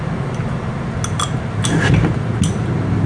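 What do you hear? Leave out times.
A few sharp clicks and knocks.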